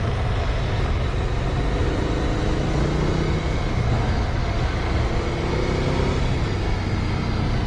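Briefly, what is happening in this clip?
Motorcycle engine running steadily while riding.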